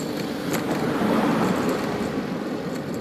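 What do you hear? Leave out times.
City street traffic and road noise heard from a moving bicycle.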